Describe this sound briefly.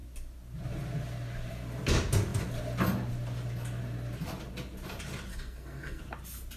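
Clunks, clicks and knocks of a spray bottle and kitchen items being handled while a water and dish-detergent mixture is made.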